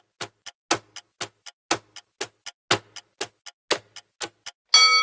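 Countdown clock ticking about four times a second, louder on each whole second. About four and a half seconds in, a chime is struck and rings on, slowly fading, marking that time is up.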